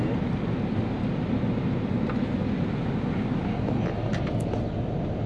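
Steady rumble of a stationary van with its engine running and street noise through the open door, with a short high hiss right at the start from a hand pump sprayer misting disinfectant into the cab.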